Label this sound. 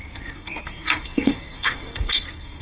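rocker arm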